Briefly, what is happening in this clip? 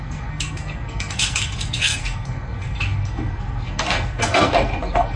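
Small metal hardware clinking: washers, a leg screw and a metal furniture leg knocking together in the hands.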